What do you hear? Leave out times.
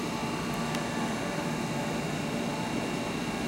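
Steady machinery drone with a few constant humming tones, unchanging throughout.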